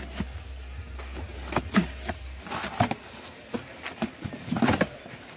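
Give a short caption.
A small knife slicing through packing tape and a cardboard box to open it, with irregular scrapes, ticks and clicks as the cardboard is cut and handled.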